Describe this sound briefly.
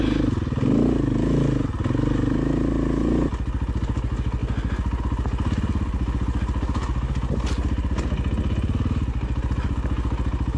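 Off-road dirt bike engine running under load, its note rising and falling with the throttle, with a few sharp knocks.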